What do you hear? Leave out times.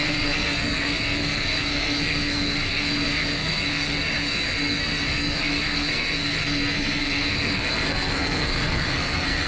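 A 10-inch FPV quadcopter's motors and propellers running steadily in flight.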